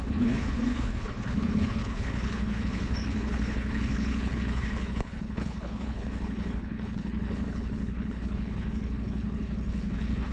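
Adventure motorcycle engine running at low, fairly steady revs, with a single knock about four and a half seconds in.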